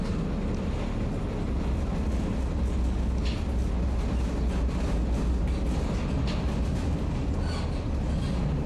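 Running noise heard from inside a moving Brussels PCC tram: a steady low rumble of the wheels on the rails, with a few brief high clicks scattered through it.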